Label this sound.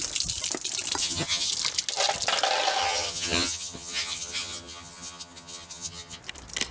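draining water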